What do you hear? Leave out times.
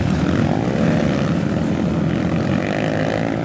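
A string of dirt bikes riding past one after another, their engines running loudly and continuously, rising and falling in pitch as each bike goes by.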